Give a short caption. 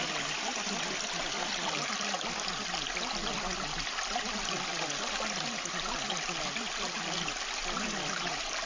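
Running water from a babbling stream, a steady trickling and gurgling that does not change. It is the masking sound bed of a subliminal audio track.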